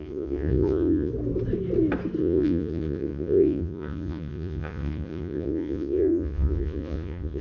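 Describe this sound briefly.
Several pigeons cooing without a break, their low coos overlapping one another, with scattered faint clicks.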